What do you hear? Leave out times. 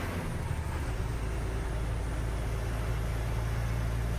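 Tata 3118 twelve-wheeler truck's diesel engine running under way, heard from inside the cab as a steady low drone.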